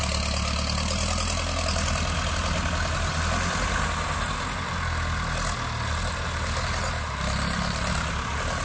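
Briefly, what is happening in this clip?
Ford 6610 and 6600 tractors' diesel engines running steadily under load with loud exhausts while working the soil.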